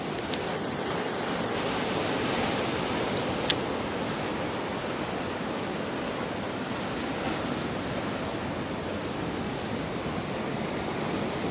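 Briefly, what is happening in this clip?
Sea surf breaking and washing over shore rocks in a continuous rushing wash that swells and eases slightly. A few brief clicks.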